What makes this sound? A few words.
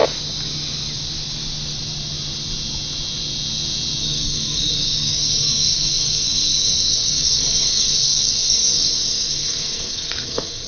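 insects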